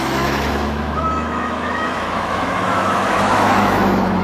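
Car driving past close by, its engine and tyre noise growing louder to a peak about four seconds in, then easing.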